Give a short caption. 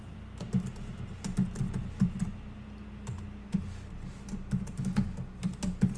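Typing on a computer keyboard.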